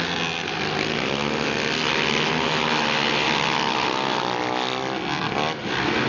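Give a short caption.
Several racing quad (ATV) engines revving hard as they race around a dirt oval, their pitch repeatedly rising and falling.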